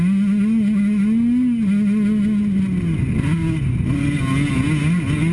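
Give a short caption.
Kawasaki KX two-stroke motocross bike engine being ridden, its pitch rising and falling with the throttle.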